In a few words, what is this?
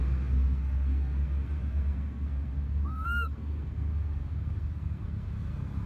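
monkey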